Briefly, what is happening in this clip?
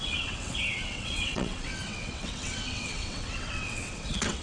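Small birds chirping and singing over a low outdoor rumble.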